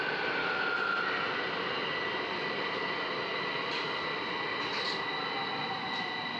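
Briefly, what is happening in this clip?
Bucharest metro M5 train decelerating into a station and stopping: the running noise of wheels and traction gear fades as it slows.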